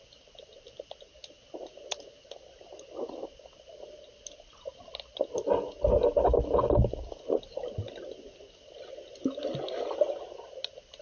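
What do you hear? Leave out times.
Muffled underwater water sounds heard through an underwater camera housing: faint sloshing and gurgling.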